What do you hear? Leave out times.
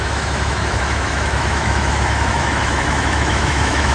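Peterbilt 389's diesel engine running at a low, steady idle as the truck creeps forward.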